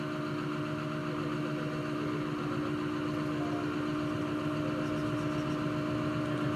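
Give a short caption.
Caterpillar 330F hydraulic excavator's diesel engine running steadily with a constant hum, the machine standing still.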